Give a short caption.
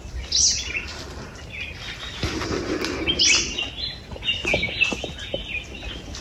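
Wild birds calling faintly.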